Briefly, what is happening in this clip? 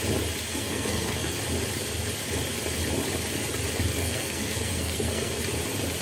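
Water from a bath tap pouring steadily into a filling bathtub.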